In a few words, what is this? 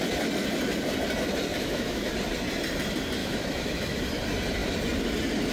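freight train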